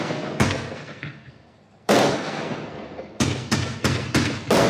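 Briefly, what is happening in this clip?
Black Cat Hot Mama 15-shot consumer firework cake firing its shots one after another.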